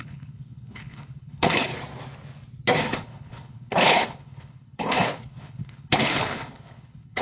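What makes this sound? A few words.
hoe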